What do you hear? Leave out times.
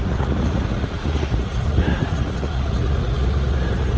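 BMW F800GS parallel-twin engine running at low speed over a loose rocky trail, with stones and gravel clattering under the tyres.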